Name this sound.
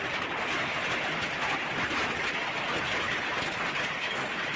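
hailstorm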